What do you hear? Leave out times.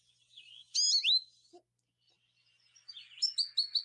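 Recorded American goldfinch calls played back.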